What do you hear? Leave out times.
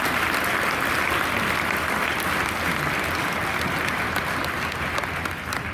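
Audience applauding.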